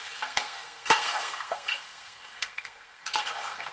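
Mutton, yogurt and green chillies frying in ghee, sizzling as a perforated steel skimmer stirs and scrapes them around a metal pot. Several sharp knocks of the spoon against the pot cut through the sizzle, the loudest about a second in. This is the bhuna stage, where the mutton is fried until the yogurt's water dries off.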